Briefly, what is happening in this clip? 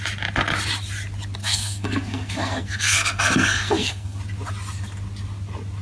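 Glossy photobook pages being turned and handled.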